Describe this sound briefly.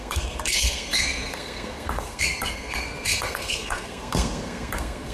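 Table tennis rally: the ball clicking off the bats and the table in quick alternation, with short squeaks from the players' shoes on the court floor.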